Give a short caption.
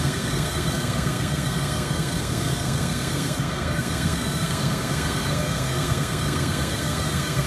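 Jet turbine noise running steadily, several high steady whining tones over a strong low rumble, as an F-4E Phantom's J79 turbojets are started on the ramp with a ground air-start cart hooked up.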